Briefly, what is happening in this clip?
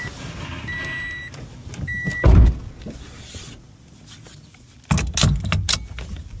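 A car's door-open chime beeps steadily.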